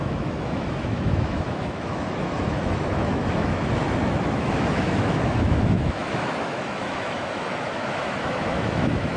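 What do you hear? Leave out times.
Ocean surf breaking and washing in a continuous rush that swells and ebbs, with gusts of wind buffeting the microphone.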